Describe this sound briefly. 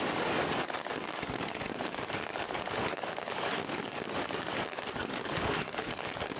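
Fireworks display: a dense, unbroken barrage of shell bursts, bangs and crackling.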